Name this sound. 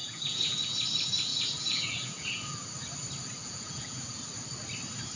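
insects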